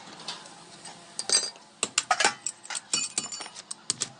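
Flat steel strips being handled and set down on a heavy steel block: a run of irregular metal clinks with short ringing, starting about one and a half seconds in and thickening toward the end.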